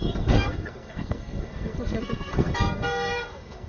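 A vehicle horn sounds one steady honk of about half a second near the end, over the chatter of a large crowd of men talking at once; a shorter, higher-pitched tone sounds right at the start.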